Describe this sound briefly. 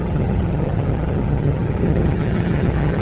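New Holland loader tractor's diesel engine running steadily as the tractor is driven along, a low even drone.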